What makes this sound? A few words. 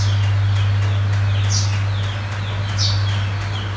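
bird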